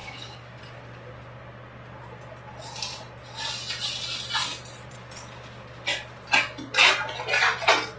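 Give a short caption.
Trading card packs and cards being handled: crinkling foil pack wrappers and rustling cards, broken by sharp clicks and taps.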